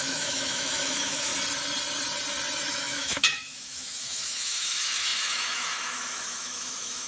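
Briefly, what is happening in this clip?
CNC plasma torch cutting round steel pipe: a loud, steady hiss of the arc and its air jet.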